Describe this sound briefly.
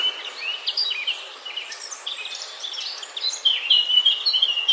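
Small animals' calls.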